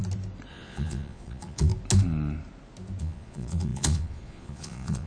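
Typing on a computer keyboard: a quick, uneven run of key clicks.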